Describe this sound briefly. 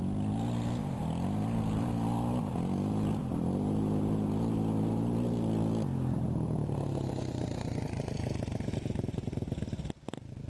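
Small petrol engine, off a motorcycle or similar vehicle, revving up and falling back again and again, with its pitch rising and dropping.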